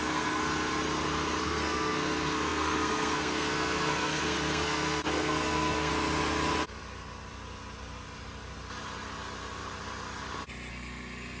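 Portable generator engine running steadily with an even hum. The level drops sharply about six and a half seconds in and the tone shifts again near the end.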